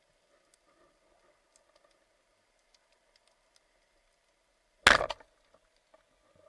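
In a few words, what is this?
speargun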